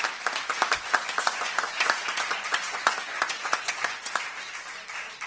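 Applause from a roomful of people, many hands clapping, thinning and fading out near the end.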